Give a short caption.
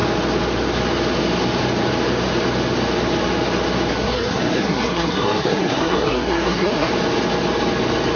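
Grumman single-engine light airplane's piston engine and propeller running steadily, heard inside the cabin during the final approach to land.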